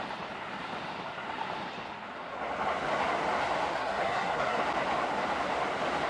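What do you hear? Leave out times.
Keikyu 1000-series electric commuter trains passing at speed, with wheels rumbling and clacking on the rails.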